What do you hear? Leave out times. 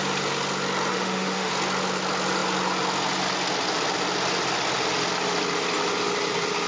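Miniature 7¼ inch gauge GP40-outline locomotive running steadily with its train under way, its engine droning without pause.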